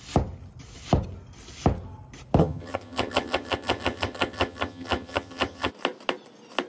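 Hammered-steel cleaver slicing an onion paper-thin on a bamboo cutting board, each cut knocking on the board. Four slow, separate cuts come first; about two and a half seconds in they turn into a quick run of about five chops a second, which stops shortly before the end.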